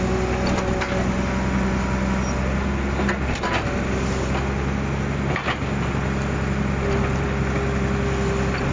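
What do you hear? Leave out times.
Hydraulic excavator's diesel engine running steadily under load while digging wet sand from a ditch, with a hydraulic whine that shifts in pitch as the boom and bucket move, and a few brief knocks.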